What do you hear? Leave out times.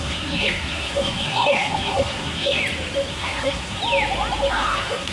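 Outdoor chorus of wild animal calls.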